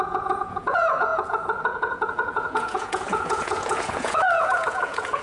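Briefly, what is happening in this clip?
A man's voice imitating a chicken into a microphone through cupped hands, in about four long runs of rapid, pulsing calls.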